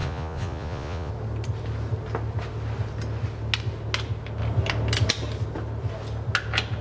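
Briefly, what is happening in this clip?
Irregular metallic clicks and taps of hand tools on the rear differential's fill plug as it is threaded in and tightened with a ratchet wrench.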